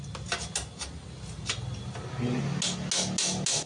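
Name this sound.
hammer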